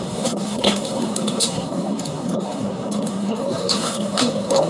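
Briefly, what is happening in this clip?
Scattered clicks and taps of a small plastic computer mouse being handled and fitted together, heard over a steady low hum.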